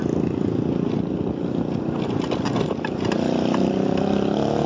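Vehicle noise while riding along a road: a rough, loud rumble, with a steadier motor tone coming in about three seconds in.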